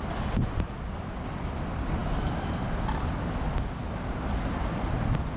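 Bell crickets (suzumushi) chirring steadily in one high, unbroken tone over a low, constant rumble. A short low thump comes about half a second in.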